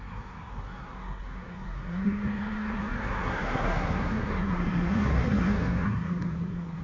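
A car driving past close by over the level crossing, its engine note rising and its tyre noise swelling to a peak about five seconds in, then fading. A short click sounds about two seconds in.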